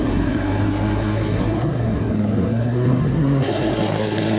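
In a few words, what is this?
motorcycle engine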